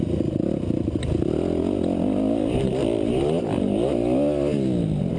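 250cc four-stroke motocross bike engine, heard from on the bike, pulling hard along the dirt track. From about halfway the revs rise and fall again and again as the throttle is rolled on and off.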